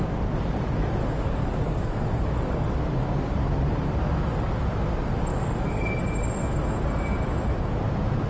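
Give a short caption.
City ambience: a steady low rumble of distant road traffic.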